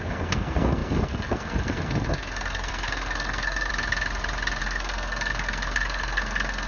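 Mercedes OM616 2.4-litre four-cylinder diesel engine idling steadily in an MB100 van. There are uneven low thumps over the first two seconds.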